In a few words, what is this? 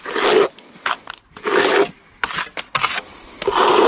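trowel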